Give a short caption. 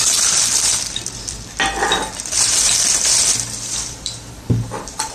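Plastic wrapping crinkling as it is pulled off a miniature brass kettle.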